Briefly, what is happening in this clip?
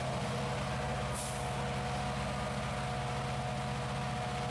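EMD SD38-3 diesel road switcher running under load, a steady low hum, as it pulls a string of covered hoppers and moves off.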